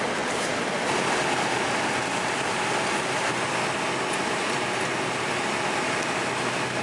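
Steady airliner cabin noise in cruise flight: an even rush of engines and airflow with a faint low hum underneath, broken only by a few faint light clicks.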